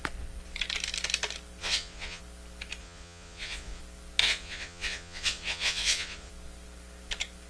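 Computer keyboard being typed on in short, irregular bursts of key presses while numbers are entered, over a steady low electrical hum.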